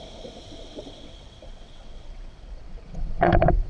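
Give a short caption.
Scuba diver breathing through a regulator, heard underwater.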